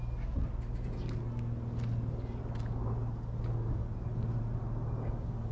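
A steady low hum runs throughout, with a few faint ticks and one soft thump just under half a second in.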